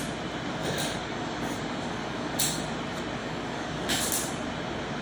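Steady workshop background noise from a running fan, with several short soft hisses and scuffs as fingers rub glue into the wooden frame joints.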